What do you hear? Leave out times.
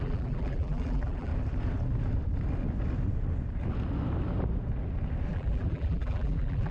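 Wind buffeting the microphone of a camera riding along on a mountain bike: a steady, loud, low rumble with scattered sharp knocks from the bike on a rough trail.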